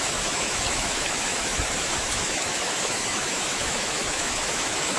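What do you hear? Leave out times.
Steady, even background hiss with a thin, high, unchanging tone above it. No distinct eating sounds stand out.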